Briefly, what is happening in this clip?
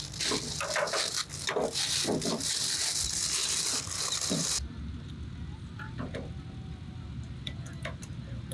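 Clicks, rattles and scrapes of storage-box panels being handled and screwed together with a screwdriver.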